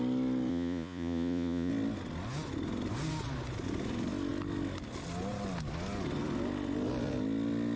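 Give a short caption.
Enduro dirt bike engine under hard riding.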